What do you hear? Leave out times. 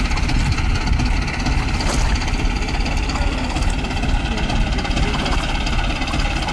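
Mahindra tractor diesel engine running at a steady speed, with an even low pulsing throughout.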